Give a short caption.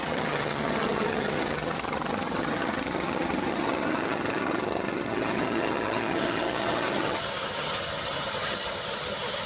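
A BK 117 twin-turbine helicopter running, heard in several cut-together takes. First comes a steady turbine whine with the rotor turning.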